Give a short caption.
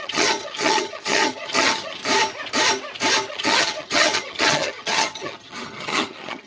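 Powered drum drain snake running in a plugged kitchen sink drain line.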